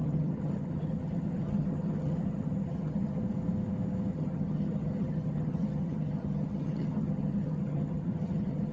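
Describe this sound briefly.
Boeing Jetfoil 929's gas turbines and waterjet propulsion running steadily at speed: a constant loud drone with a steady whine over it.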